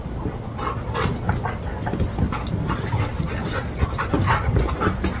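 A dog panting in quick short breaths to cool off on a hot afternoon.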